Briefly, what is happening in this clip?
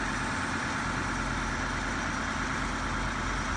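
Diesel engine of a Ford C-series fire truck running steadily, powering the hydraulics as the Tele-Squrt aerial ladder boom is raised.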